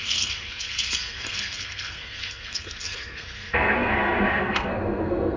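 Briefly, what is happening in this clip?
Commercial espresso machine.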